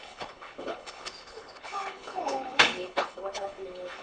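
A young child's voice making short wordless vocal sounds, with one sharp click a little before the three-second mark.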